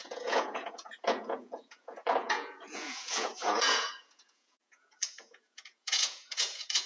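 Metal brake booster and master cylinder assembly scraping and knocking against the truck frame as it is worked into place by hand, with one sharp loud clank about three and a half seconds in. After a short pause comes a run of quick light metallic clicks and rattles.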